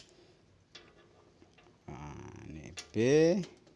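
Small sharp clicks, twice in the first second, as an RCA cable plug is handled and pushed into a power amplifier's rear input jack, followed by about a second of cable-handling rustle.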